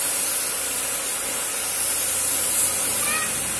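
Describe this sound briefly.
Gravity-feed spray gun hissing steadily as compressed air atomises paint onto a car body panel.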